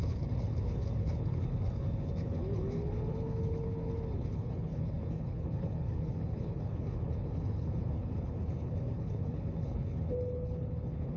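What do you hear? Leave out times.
Jet airliner cabin noise during takeoff and initial climb: the underwing engines running steadily at high thrust, a loud, even roar heard from a window seat over the wing.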